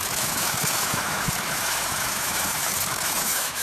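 180-grit sandpaper rubbed by hand in circles over a worn leather car-seat cushion, a steady sanding hiss that stops just before the end. It is smoothing out the rough patch where the leather's coating has come off, before repair.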